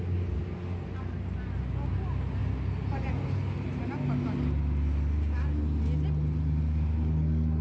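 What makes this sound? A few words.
engine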